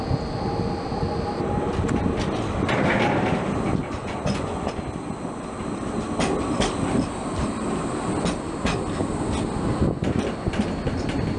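Škoda 15T low-floor articulated tram running past close by, a steady rolling noise with a string of sharp clicks from the wheels on the rails.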